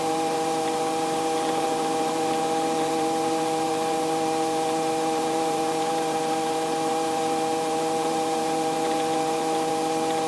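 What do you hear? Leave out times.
Steady drone of a light helicopter in cruise, heard through the headset intercom: an even hum of several steady tones over a constant hiss, with no change in pitch or level.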